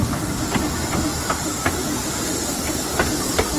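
Steam train of a narrow-gauge railway running: a steady hiss over a low rumble, with irregular light clicks.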